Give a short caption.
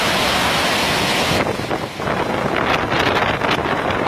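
Cyclone-force wind buffeting the microphone over heavy surf, a loud, dense rushing noise.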